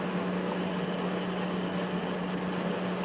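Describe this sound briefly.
A steady machine hum: one constant low tone under an even hiss, unchanging throughout.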